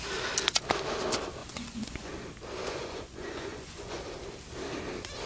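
An angler's quick, rhythmic heavy breathing close to the microphone while fighting a large fish, with a few sharp clicks in the first second or so.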